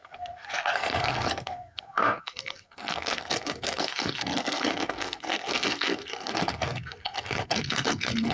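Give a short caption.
Soap packaging being opened by hand: a few sharp cracks from the cardboard box.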